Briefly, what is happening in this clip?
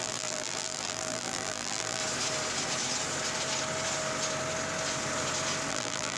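Tractor engine running steadily under load while pulling a rotary hay rake, heard from the driver's seat, with a steady whine over the engine note.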